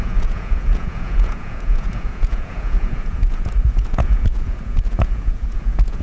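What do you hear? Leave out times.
Horse galloping on turf cross-country, its hoofbeats drumming steadily, heard from the rider's helmet camera with wind rumbling over the microphone.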